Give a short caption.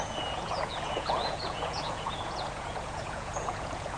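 Running water with short, high bird chirps scattered over it, as a film's outdoor ambience, with a steady low hum beneath.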